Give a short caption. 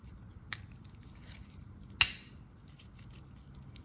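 Victorinox 111 mm Swiss Army knife being handled.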